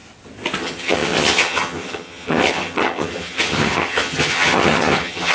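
Wrapping paper and gift packaging crinkling and rustling as a present is handled, starting about half a second in, with two sharper clicks about two and a half seconds in.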